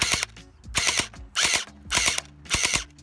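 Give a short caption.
Gel blaster firing water-gel beads.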